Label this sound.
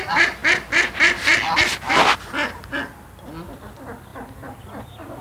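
duck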